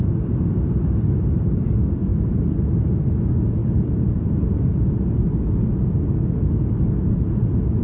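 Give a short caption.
Airbus A330 airliner's twin jet engines at takeoff thrust, heard inside the cabin over the wing: a loud, steady deep noise through the takeoff roll, lift-off and initial climb.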